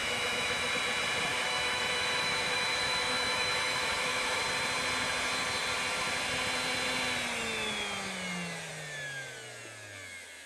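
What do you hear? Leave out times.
CNC router spindle, a wood router motor, running with a steady high whine.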